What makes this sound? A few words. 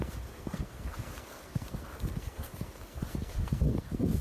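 footsteps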